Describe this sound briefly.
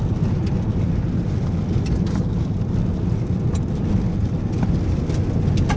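Steady low rumble of a vehicle running.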